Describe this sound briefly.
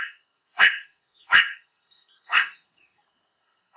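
Meerkat calls.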